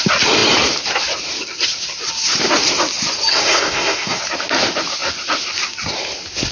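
Turkish livestock guardian dog panting close by, with a louder breathy burst about half a second in.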